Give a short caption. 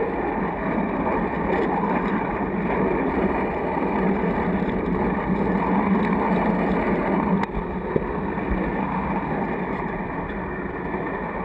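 Steady, loud running noise of a 7/8n2 garden-scale model passenger car rolling along its track, heard from a camera riding inside the car.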